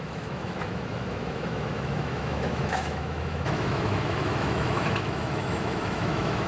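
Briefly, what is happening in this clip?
Tow truck engines running steadily.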